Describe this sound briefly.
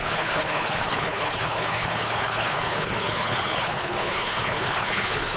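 John Deere 6950 self-propelled forage harvester working under load as it chops grass for silage: a steady, heavy engine drone with a faint high whine over it, mixed with the tractor running alongside.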